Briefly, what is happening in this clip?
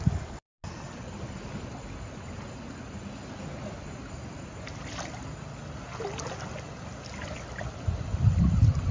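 River water flowing and splashing around people wading in it, a steady rushing hiss, with a few low rumbles.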